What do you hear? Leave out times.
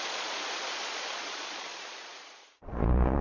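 A faint hiss fades away to silence.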